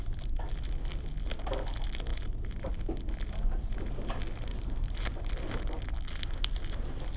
Sound effects > Other
Wrapping something in a plastic bag/ziplock